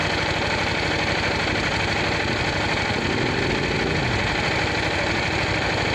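Buell 1125R's V-twin engine idling steadily, with an even low pulsing.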